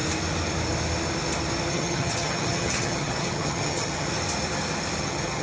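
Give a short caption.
Interior of a Volvo B12BLEA articulated bus under way. Its engine drones steadily under power.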